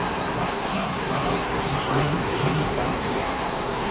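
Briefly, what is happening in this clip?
Insects buzzing in tropical forest ambience.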